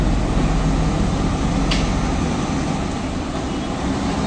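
Heavy truck engine running steadily under the recovery work, with a single sharp click about one and a half seconds in.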